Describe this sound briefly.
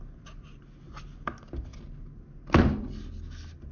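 Plastic air filter cover of a Ryobi RY253SS string trimmer being worked onto the carburetor: light plastic taps and ticks.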